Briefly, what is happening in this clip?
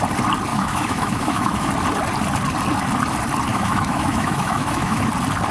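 Small mountain stream spilling over rocks in a short cascade into a pool: a steady rush and splash of running water.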